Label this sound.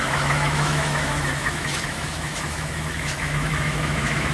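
truck engine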